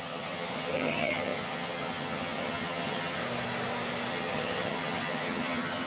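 A steady rushing noise with a constant low hum, like a running motor or fan, unchanged throughout.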